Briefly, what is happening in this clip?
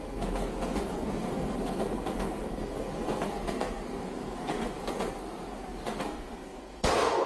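Steady rumbling noise with faint scattered clicks.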